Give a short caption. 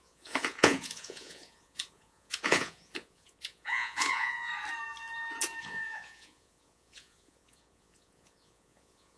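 Rooster crowing.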